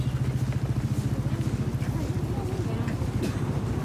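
An engine running at idle with a steady, rapid low throb, under faint chatter of people walking.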